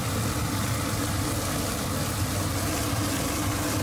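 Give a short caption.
Gertec colloidal grout mixer running, churning water in its tank with a loud, steady drone.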